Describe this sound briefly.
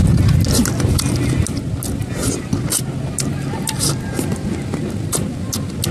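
Close-up mukbang eating sounds.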